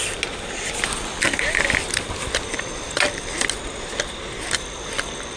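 Sharp clicks and taps from handling a fishing rod, reel and lure, two loud clicks standing out about one and three seconds in, with lighter ticks between.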